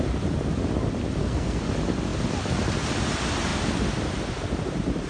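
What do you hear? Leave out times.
Black Sea surf breaking and washing up a sandy beach.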